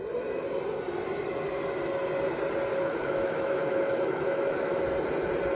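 Hand-held hair dryer with a narrowed nozzle switched on and blowing steadily, a constant whir with a steady whine in it, aimed at wet pour paint to push it out into a bloom. It starts suddenly at full speed.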